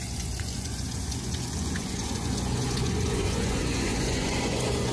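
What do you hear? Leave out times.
Ballast water spraying out of a tractor tyre's valve under the tyre's air pressure.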